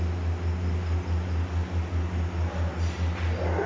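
A steady low, engine-like rumble with a slight regular pulse; near the end, a brief voice-like sound.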